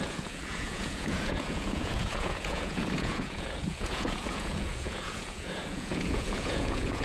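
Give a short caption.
Mountain bike ridden fast down a dirt forest trail: tyre noise on the dirt with frequent knocks and rattles from the bike, and wind noise on the camera microphone.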